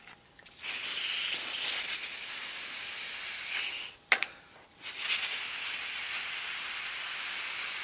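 A person blowing hard through the hole of an empty sewing spool: two long, steady breathy hisses of rushing air, each about three and a half seconds, separated by a short pause for breath with a sharp click in it.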